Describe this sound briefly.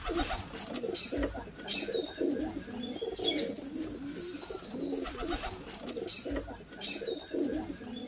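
Doves cooing.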